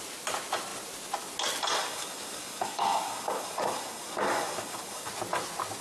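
Irregular sharp metal clicks and taps of a box-end wrench on screws, as the rear glass window's upper hinge is tightened to the soft-top halo.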